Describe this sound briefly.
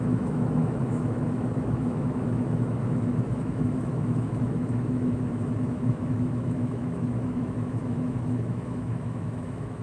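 Car driving, heard from inside the cabin.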